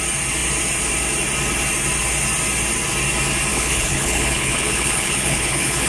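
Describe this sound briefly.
Steady machine hum and hiss running without a break, with several fixed tones in it.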